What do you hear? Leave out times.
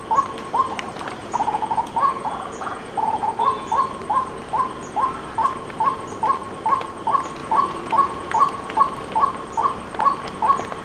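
White-breasted waterhen calling.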